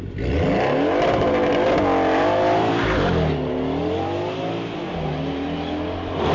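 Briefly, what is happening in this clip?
Porsche 718's turbocharged flat-four engine through an Fi valvetronic catback exhaust with catless downpipe, loud, revved again and again in rising and falling sweeps. It breaks off abruptly several times between takes and ends with a long rise in pitch as the car accelerates.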